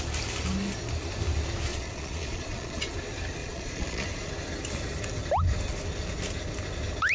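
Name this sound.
plastic bag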